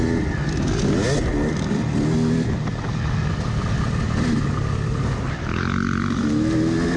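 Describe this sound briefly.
Yamaha 250 two-stroke dirt bike engine under hard riding, heard from on the bike, its pitch repeatedly climbing and dropping back as the rider revs through the gears.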